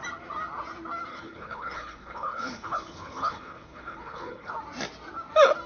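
Many short honking bird calls, one after another, like a flock of geese, with a louder, lower cry about five and a half seconds in.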